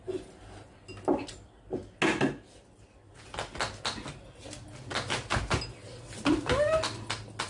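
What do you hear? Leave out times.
Hot hard-boiled eggs being peeled by hand: shells crackling in a run of small clicks.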